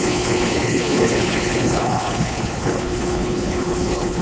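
Steady running noise inside a passenger train carriage: an even rumble and hiss with a steady low tone.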